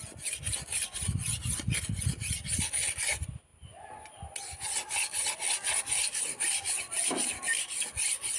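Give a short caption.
Curved steel sickle blade being sharpened on a whetstone.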